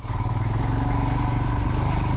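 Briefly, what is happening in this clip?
Single-cylinder motorcycle engine running under throttle.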